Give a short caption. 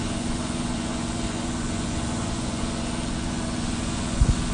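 Steady machine hum with several even tones, the air supply running for a paint spray gun.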